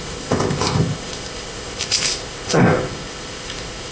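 A steel F-style bar clamp being handled and set onto a wooden block: a soft knock about half a second in, a short click, then a sharp knock about two and a half seconds in as the clamp meets the wood.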